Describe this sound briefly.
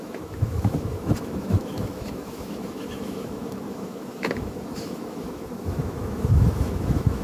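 Honeybees buzzing steadily over an open hive.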